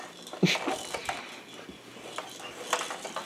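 A few sharp plastic knocks and rattles from a baby's push walker toy being handled and turned around on carpet, the loudest just under half a second in.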